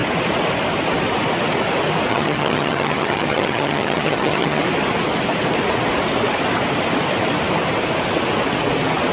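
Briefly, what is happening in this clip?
Small mountain creek rushing over rocks and riffles, a steady, unbroken whoosh of white water. It is running high with rain and snowmelt.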